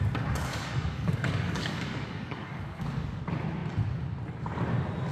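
Inline skate wheels rumbling across a wooden sports-hall floor, with frequent sharp clacks of roller hockey sticks striking the ball and the floor.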